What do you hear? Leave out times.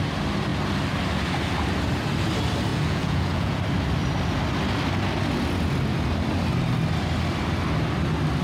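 Distant Airbus A320 jet airliner's CFM56 engines in flight: a steady low rumble with a hiss above it, slowly growing louder as it passes.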